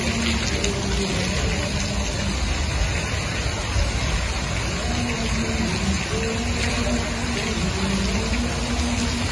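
Fountain water jets splashing steadily into a long shallow pool, a constant rush of falling water.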